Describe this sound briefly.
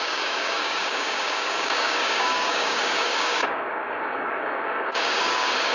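Static hiss from a Sony ICF-2010 shortwave receiver's speaker as it is tuned across empty shortwave frequencies in AM mode.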